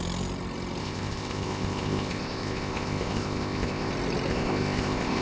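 Tractor diesel engines, the Massey Ferguson 1035 DI's three-cylinder among them, run steadily under load at the start of a tractor tug-of-war pull, slowly getting louder.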